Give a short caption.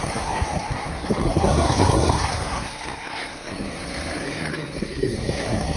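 Wind buffeting a phone's microphone while skiing downhill, with the skis hissing over packed snow.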